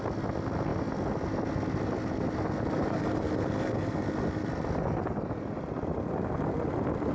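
A vehicle driving along a road: steady engine and road noise from inside the moving vehicle, with a faint engine hum in the first half.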